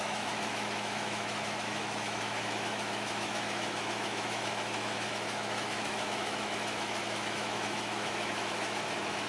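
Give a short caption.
Avant 635 compact loader's diesel engine running steadily at constant speed.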